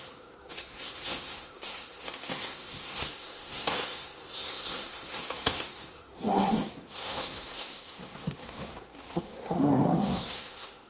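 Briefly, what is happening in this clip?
Clear plastic wrapping crinkling and rustling in irregular bursts as it is pulled and bunched off a new upholstered office chair. A few shorter, lower sounds are mixed in.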